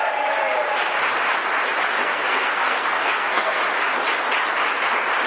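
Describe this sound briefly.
A crowd applauding, steady dense clapping that starts suddenly and keeps going.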